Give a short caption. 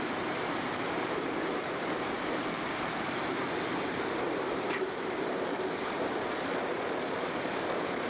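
Cab noise of the R class 4-6-4 steam locomotive R 707 running at speed: a loud, steady rush of steam and running gear.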